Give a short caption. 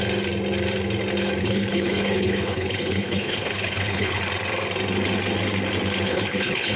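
Electric hand drill mounted in a homemade drill press, its motor running with a steady hum as the bit cuts into a metal angle piece. The sound grows gradually louder.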